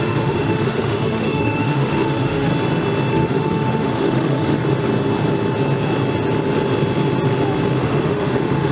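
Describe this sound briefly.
Robinson R66's Rolls-Royce RR300 turbine engine running steadily on the ground with its rotor turning: an even turbine whine with several fixed high tones over a dense lower drone.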